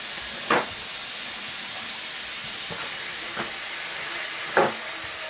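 Steady hiss with a few short knocks from objects being handled on a kitchen counter, the two loudest about a second in and near the end.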